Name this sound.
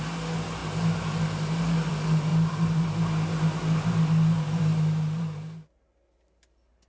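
car engine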